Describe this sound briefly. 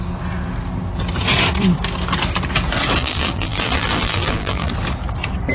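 Paper fast-food bag and wrappers rustling and crinkling in irregular bursts as the food is handled, over a low steady hum.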